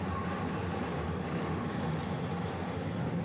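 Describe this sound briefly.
Subway train running through a tunnel, heard from inside the car: a steady rumble of wheels on rails, with a high-pitched wheel squeal that comes and goes.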